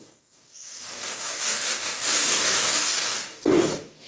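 Sand and gravel being shaken back and forth in a wooden-framed sieve: a steady grating rasp of grit rubbing over the screen that swells and fades, then one sharp knock near the end.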